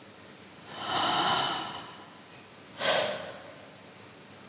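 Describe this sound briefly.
A person breathing audibly in a hushed hall.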